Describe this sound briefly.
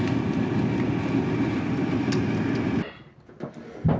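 Steady frying noise from a pan on the stove, zucchini slices cooking in oil.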